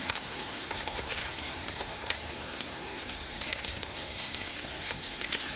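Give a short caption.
Lego Great Ball Contraption modules running: small plastic balls clattering and rolling through Lego Technic lifts and chutes in a steady rattle of clicks.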